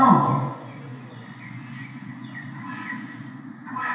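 A short, loud voice-like call about a quarter second in, its pitch falling, over a steady low hum.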